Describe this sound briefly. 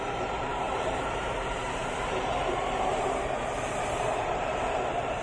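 Washington Metro 7000-series subway train running past the platform, a steady rush of wheel and motor noise that swells a little as the train picks up speed.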